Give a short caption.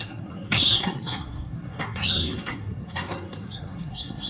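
Caged female great tit flitting about its cage, with repeated wing flutters and sharp clicks of its feet landing on the wire bars.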